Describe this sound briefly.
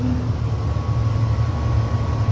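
Steady mechanical hum of a fan running.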